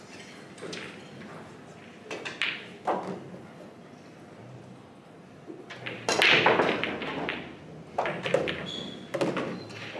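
Break shot in 9-ball pool: about five and a half seconds in, the cue ball smashes into the racked balls. A dense clatter of balls knocking against one another and the cushions follows for over a second, then more separate ball knocks and rail hits come as the balls roll out. A few fainter knocks come before the break.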